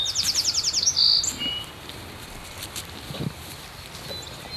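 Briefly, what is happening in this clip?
A small songbird singing a short phrase of high, sliding notes that ends in a quick trill.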